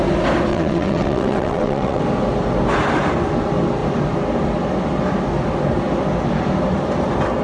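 Machinery of an EcoPro radial end trimmer running with a steady electric hum, not cutting. A knock sounds about three seconds in, with lighter ones near the start and near the end, as planks are handled on the steel roller conveyor.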